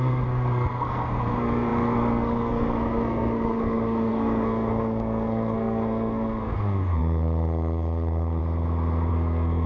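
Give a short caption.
Exhaust of an Alfa Romeo Brera S 2.2 JTS four-cylinder, heard right at the tailpipes through a stainless-steel cat-back system with the centre silencer removed and Prodrive rear boxes, on the move.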